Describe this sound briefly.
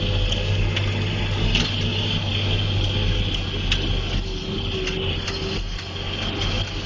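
Cat 140H motor grader's diesel engine running steadily under load as its V-plow pushes snow and slush, with scattered short clicks and rattles over the drone.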